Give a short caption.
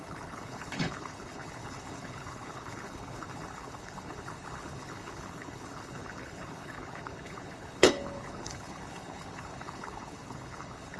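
Small-fish curry boiling in a pan: a steady bubbling hiss. A few sharp clinks of the glass lid against the pan.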